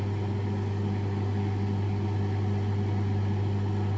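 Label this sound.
microwave oven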